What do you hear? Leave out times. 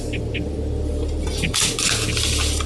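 Laptop keyboard typing in scattered keystrokes.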